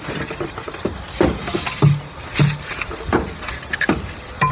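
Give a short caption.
Irregular metallic clicks and light knocks of a nut and socket being handled and fitted onto a starter's mounting stud.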